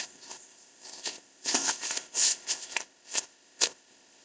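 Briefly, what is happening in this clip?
Paper instruction booklet being handled and leafed through: soft paper rustling and page flips in three short bouts.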